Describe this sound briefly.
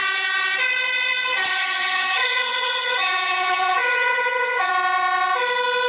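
Road traffic noise from passing vehicles.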